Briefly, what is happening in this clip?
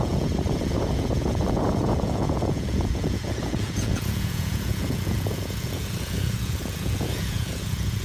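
Several motorcycle engines idling together.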